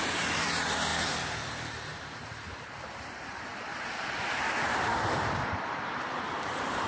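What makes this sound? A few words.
car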